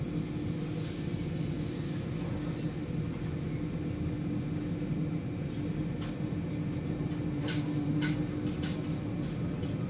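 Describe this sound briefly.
Tower crane slewing with a suspended 14-ton precast concrete panel, its drive machinery humming steadily as heard from inside the operator's cab.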